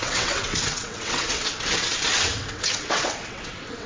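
Trading cards being handled by hand on a table mat: irregular rustling and scraping as cards slide against each other and the mat, with a few light clicks.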